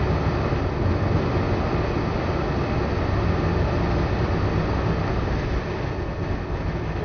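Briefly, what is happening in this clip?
Car driving on a road, heard from inside the cabin: steady engine and tyre noise.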